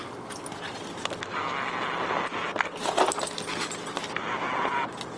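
Two German shorthaired pointers scuffling at play in the dirt: paws scrabbling, with metallic jingling from their collars and irregular clicks. The scuffle is loudest about two and a half seconds in.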